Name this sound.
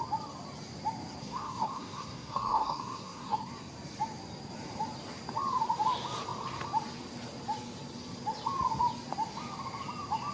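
animal calls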